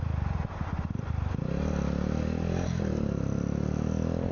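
Honda motorcycle engine under way: uneven pulsing for about a second and a half, then pulling steadily with its pitch slowly rising as it accelerates on a freshly fitted chain and sprocket.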